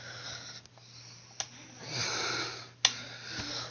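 Two sharp clicks about a second and a half apart from the on/off switch of a toy RC boat's remote control being flicked, with a soft breath between them.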